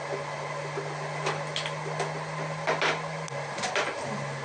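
Knocks and clanks of steel being handled at a bench vise over a steady low hum, the loudest pair of knocks about three seconds in.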